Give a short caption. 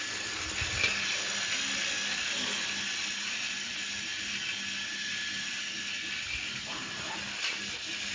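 Battery-powered Fisher-Price TrackMaster Skarloey toy engine running along plastic track, a steady whirring of its small motor and gears.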